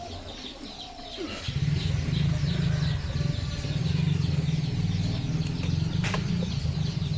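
Small birds chirping and twittering, with a low, fluttering rumble starting about one and a half seconds in and running on. A single sharp click comes near the end.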